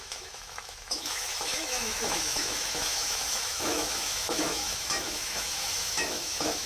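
A spice paste of ginger, dried red chilli and turmeric is frying in oil in a metal kadai, sizzling, while a metal spatula stirs it and scrapes the pan again and again. The sizzling grows louder about a second in, when the stirring starts.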